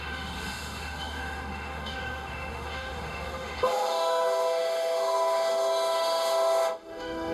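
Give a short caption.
EMD SD40-2 diesel locomotive leading a freight train past, its engine rumbling steadily.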